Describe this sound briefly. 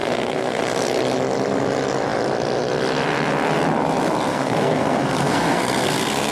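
Several 250 cc racing kart engines running hard, a high buzzing whose pitch rises and falls as the karts accelerate and brake through the corners.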